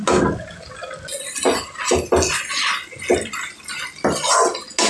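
Wooden spatula stirring and turning wilting gongura leaves frying in oil in a nonstick pan: a run of irregular scrapes and wet, sizzly stirring strokes.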